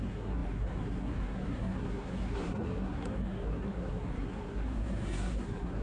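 Steady low road and engine rumble heard from inside the cab of a moving pickup truck, with wind on the microphone and two brief swells of hiss.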